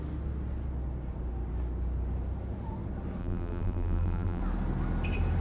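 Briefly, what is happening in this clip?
Road traffic on a busy street: a steady low engine rumble from passing vehicles, including a city bus going by close alongside.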